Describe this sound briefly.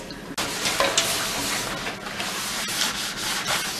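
A stainless steel pitcher clinking a few times against a plastic bowl, each clink with a short ringing note.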